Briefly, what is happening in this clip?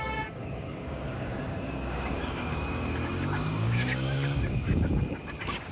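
Road traffic close by.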